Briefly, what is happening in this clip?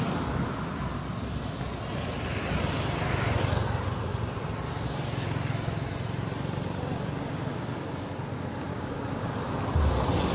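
Road traffic.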